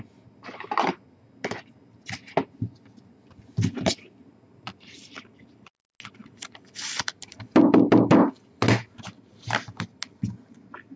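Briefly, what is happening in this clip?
Trading cards being slid into rigid plastic top loaders and the loaders handled and knocked on a tabletop.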